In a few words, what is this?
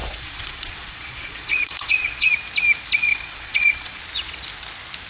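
swoosh and chirps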